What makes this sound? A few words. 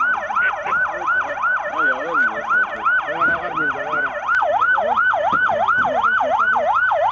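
ambulance siren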